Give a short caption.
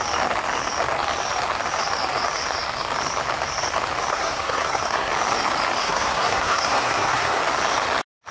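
Outdoor insect chorus: an even, repeating high chirping over a steady high-pitched whine.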